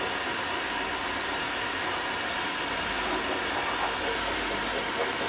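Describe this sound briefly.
Electric heat gun blowing steadily as it softens underseal on a car's inner wing.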